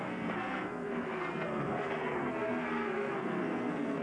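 Several ARCA stock cars' V8 engines running flat out at racing speed. Several engine notes sound at once and drift slowly lower in pitch as the cars pass.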